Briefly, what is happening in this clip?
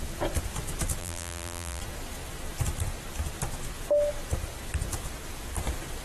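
Typing on a computer keyboard: scattered, irregular key clicks with short pauses between them.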